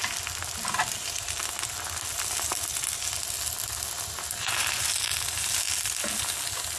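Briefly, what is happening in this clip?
Eggs sizzling as they fry on a hot cast-iron griddle over a Coleman 425E camp stove.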